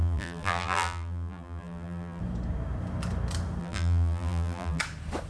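Knocks and clicks of a small plastic toy and nearby things being handled as it is picked up from a shelf, with a steady low rumble underneath.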